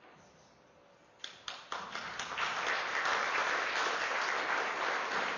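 A quiet pause, then an audience starts applauding about one and a half seconds in: a few separate claps that quickly swell into steady applause.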